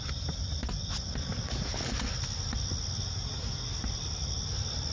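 Steady high-pitched insect chorus drones on without a break, with a few soft clicks scattered through it.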